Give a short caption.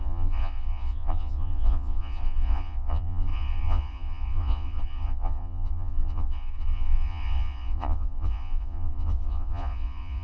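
Heavy wind rumble on a camera microphone carried along on a mountain bike riding a dirt woodland trail, with tyre noise on the ground and frequent clicks and rattles as the bike goes over bumps.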